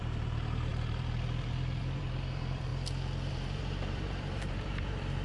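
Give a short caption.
Diesel engine of a heavily loaded Thaco Foland truck running steadily as the truck tries to work free of sand and mud.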